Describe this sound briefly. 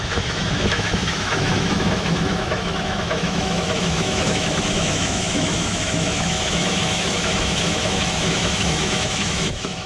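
Electric stone wet grinder running steadily, its steel drum turning under a stone roller as it grinds a jaggery and pearl millet mix: a continuous mechanical noise with a low hum.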